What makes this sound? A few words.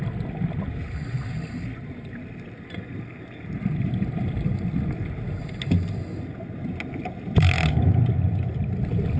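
diver breathing bubbles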